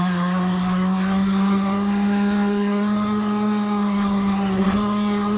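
STIHL MS180 chainsaw's 31.8 cc two-stroke engine held at full throttle while the chain cuts through a log, a loud steady buzz. It breaks off briefly about four and a half seconds in and picks straight up again.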